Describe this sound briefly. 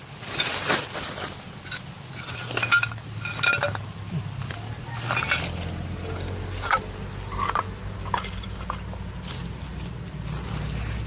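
A hand rummaging through leafy undergrowth and dry leaf litter, with repeated crackling and snapping of leaves and twigs.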